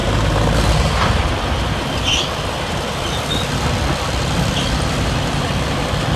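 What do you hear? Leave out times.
Heavy old diesel construction machine running steadily.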